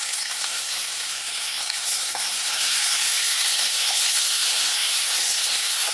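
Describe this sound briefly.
Fresh mint and coriander leaves frying in hot oil in a pan.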